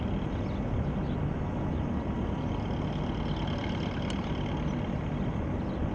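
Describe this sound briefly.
Steady jet engine noise of a single-engine F-16 fighter on the runway, heard from a distance.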